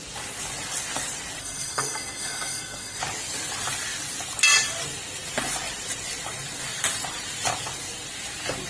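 Steel ladle stirring and pressing jaggery lumps in a little water in a stainless steel pan to dissolve them, with about six sharp clinks of the ladle against the pan, the loudest a little before the middle, over a faint steady hiss.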